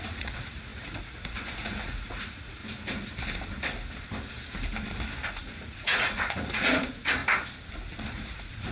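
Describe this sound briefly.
Fish being packed in a fishing boat's fish hold.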